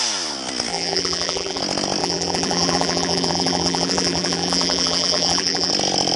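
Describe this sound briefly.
Husqvarna two-stroke chainsaw making a felling cut through a thick tree trunk. Its pitch wavers up and down as the engine labours in the wood.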